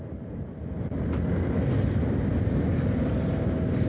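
Kawasaki Ninja 650's 649 cc parallel-twin engine running while the bike rides along, heard from onboard with wind on the microphone. The sound grows louder about a second in and then holds steady.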